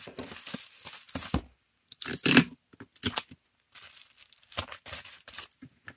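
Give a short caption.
Plastic bubble wrap crinkling and rustling as hands fold it around a package. It is broken by four louder bursts of packing tape being pulled off a desk dispenser and torn.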